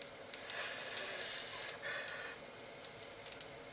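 Irregular sharp crackling clicks of high-current arcing where pliers and screwdriver leads carrying a few hundred amps touch a Pentium 4 processor's pins. Brief sizzling hisses come about a second in and again around two seconds, as the chip smokes.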